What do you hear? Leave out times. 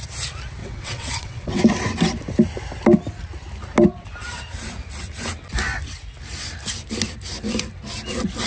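Knife and cleaver cutting a large fish on a wooden chopping stump: repeated scraping and rasping as the blade works through skin and flesh.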